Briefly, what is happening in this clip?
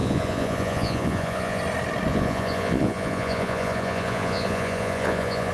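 Tractor engine running steadily while it moves a towed Kuhn SW 4014 bale wrapper up to a square hay bale.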